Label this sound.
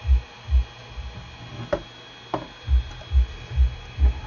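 plastic handling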